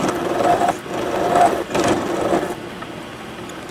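A vertical milling machine's end mill plunge-cutting a slot into metal bar stock. The cutting noise swells and eases with each push of the cutter, then drops to the quieter sound of the running spindle about three seconds in, once the cutter is out of the work.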